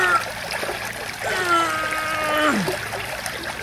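A man's wordless straining vocal sounds, a short held one at the start and a longer one from about one and a half seconds in that drops away in pitch at its end, over the steady trickle of a small stream.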